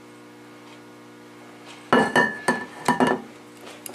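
A metal tablespoon clinking and scraping against a stainless steel mixing bowl while cheesecake batter is scooped out. After about two seconds of faint room hum come about five sharp, ringing clinks in quick succession.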